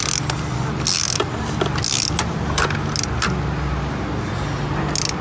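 Ratchet wrench clicking in short bursts as its handle is swung back and forth to tighten a bolt, over a steady low hum. The clicks come several a second through the first three seconds or so, pause, then come twice more near the end.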